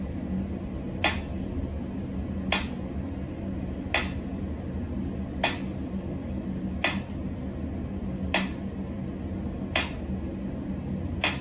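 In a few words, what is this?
metronome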